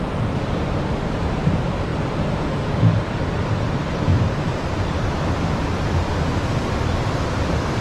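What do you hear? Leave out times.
River rapids rushing over rock ledges, a steady, even rush of water.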